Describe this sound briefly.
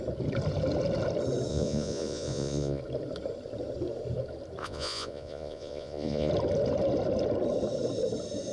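Scuba diver breathing through a regulator underwater.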